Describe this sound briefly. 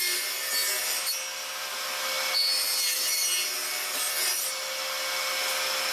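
Table saw running with a steady whine, its blade cutting slots through a wooden block for a joint.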